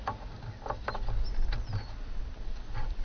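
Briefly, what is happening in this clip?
A hand fumbling with the headlamp bulb and its plastic connector behind a 2019 Ford Ranger's headlamp housing: scattered plastic clicks, taps and rustling. A few high chirps sound in the background.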